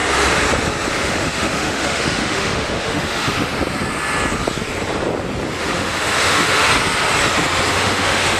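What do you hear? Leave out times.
Diesel farm tractor pulling a sugar-beet trailer drives past close by.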